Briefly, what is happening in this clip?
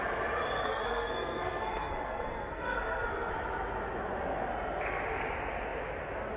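Steady echoing ambience of an indoor futsal hall during play: faint, distant voices of players and bystanders over a constant hall noise.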